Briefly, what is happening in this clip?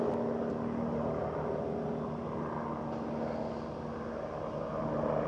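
Police helicopter flying overhead.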